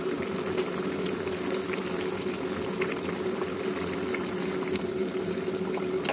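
Watery vegetable curry simmering and bubbling steadily in a wok, over a faint steady hum. A few light clicks of utensils against the pan come near the end, as it is stirred.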